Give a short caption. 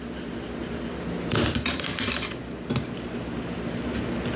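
A few sharp knocks and clinks of a knife and utensils against a cutting board and a bowl during cutlet prep.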